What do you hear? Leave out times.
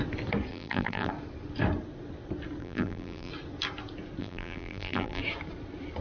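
Hose and gas-line fittings being handled and fitted onto the inlets of a tankless water heater.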